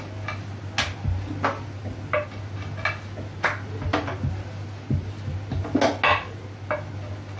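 Wooden rolling pin rolling out dough on a metal plate, knocking against the plate in irregular clicks, with two louder knocks about six seconds in. A low steady hum runs underneath.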